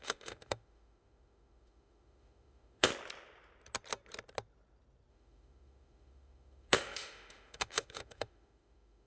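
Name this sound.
rifle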